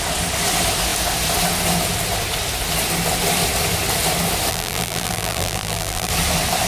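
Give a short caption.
Steady hissing background noise with a low hum underneath and no distinct events.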